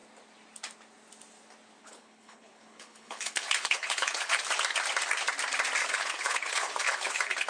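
A quiet pause with a low steady hum, then an audience breaks into applause about three seconds in and keeps clapping.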